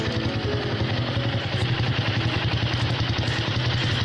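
Motorcycle engine running at low speed with a steady, even pulsing beat.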